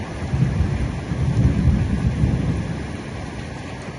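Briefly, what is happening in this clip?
Heavy rain falling steadily.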